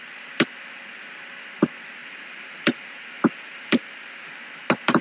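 Computer mouse button clicks: about seven sharp, unevenly spaced clicks, the last two close together, over a faint steady hiss.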